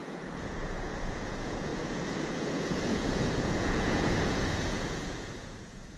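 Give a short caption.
Ocean surf breaking on a sand beach.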